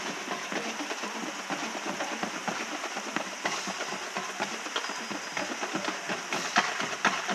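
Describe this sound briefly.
A large group of people walking on pavement: a dense, irregular clatter of many footsteps.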